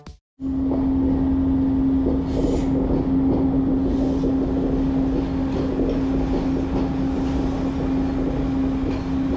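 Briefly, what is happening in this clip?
Sri Lankan passenger train running into a station, heard from on board by an open door: a steady drone over rumbling wheel and track noise.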